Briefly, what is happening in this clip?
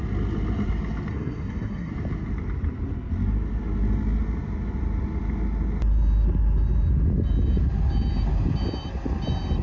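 Heavy diesel construction machinery running.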